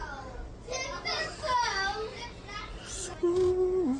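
Indistinct voice sounds without clear words, ending in a short, steady hum.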